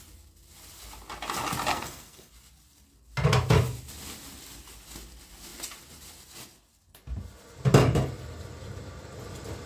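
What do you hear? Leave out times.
Household handling sounds: a string of separate knocks and clatters of objects being moved and set down.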